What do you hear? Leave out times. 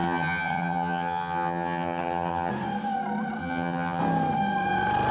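A car's tyres squealing in one long, slightly wavering screech while its engine revs rise and fall.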